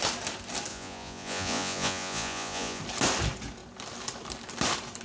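Plastic poly mailer bag crinkling and rustling as it is torn open and pulled apart by hand, with several sharper crackles. A louder knock comes near the end.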